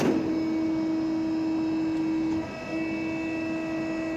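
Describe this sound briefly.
Daewoo Puma 300 CNC lathe humming steadily while its tailstock is worked.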